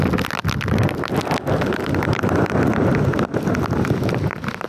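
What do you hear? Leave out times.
Wind buffeting the microphone in uneven gusts.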